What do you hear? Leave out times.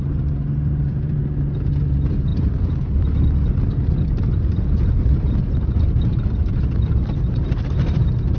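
A car driving steadily along a dirt track, heard from inside the cabin: a low, even rumble of engine and tyres on gravel, with a few short knocks as the car goes over bumps.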